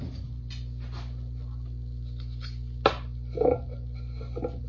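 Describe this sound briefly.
A few knocks and light clicks from pottery tools being handled and set down around a potter's wheel.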